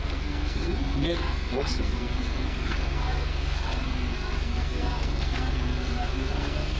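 Car engine idling steadily with a low, even hum, with faint indistinct voices over it.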